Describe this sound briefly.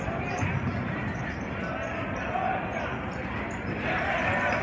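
A basketball being dribbled on a hardwood gym floor, under the steady chatter and shouts of a crowd in an echoing gym.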